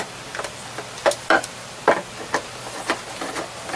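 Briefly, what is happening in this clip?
Irregular clicks, taps and knocks from handling the bare copper-wire connections of an ultracapacitor bank by hand and with a screwdriver.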